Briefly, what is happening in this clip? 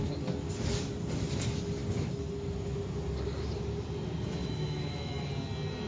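A VMZ-5298.01 trolleybus in motion, heard from inside the cabin: a continuous rumble of wheels and body with the electric traction drive's steady whine.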